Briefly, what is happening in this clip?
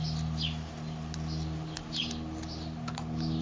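Utility knife blade shaving small cuts from a carved wooden lure body.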